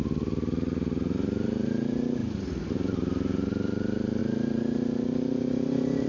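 Kawasaki Ninja 250 engine pulling under acceleration, its pitch climbing steadily, then dropping briefly about two seconds in as it shifts up a gear, and climbing again through the next gear.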